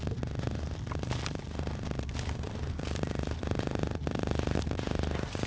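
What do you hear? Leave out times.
Hands squeezing and crumbling wet sand and cement into a tub of muddy water.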